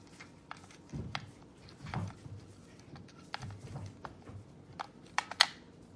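AA batteries clicking and rattling against each other as they are pressed into the plastic battery compartment of a toy radio-control transmitter, with irregular small clicks and the loudest snaps about five and a half seconds in.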